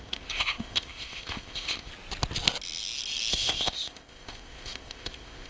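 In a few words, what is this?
fishing reel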